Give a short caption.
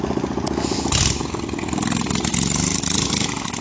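13 hp mini bike chopper engine running steadily under way, with a fast, even firing pulse.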